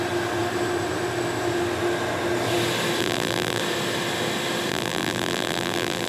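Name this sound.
shop vac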